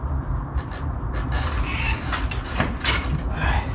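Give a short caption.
Scattered light clicks and knocks of hand work on a snowmobile's rear suspension as it is fitted to the tunnel, over a low steady rumble.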